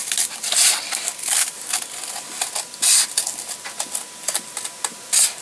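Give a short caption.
Scissors cutting through cardboard: a string of irregular snips and crunches as a round wheel is cut out.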